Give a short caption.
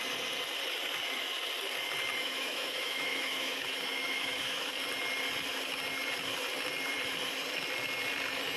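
Electric hand mixer running steadily at one speed, its twin wire beaters whipping eggs to a foam in a stainless steel bowl.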